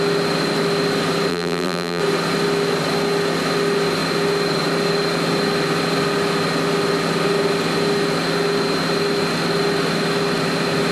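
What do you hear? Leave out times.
CNC lathe turning solid brass stock into a 1/2" smooth-bore fountain jet: a steady machine whine with several held tones.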